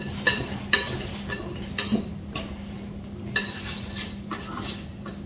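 Wire whisk clicking faintly against the side of a glass mixing bowl while a thick, set-up lemon icebox pie filling is stirred: about ten light, irregular ticks.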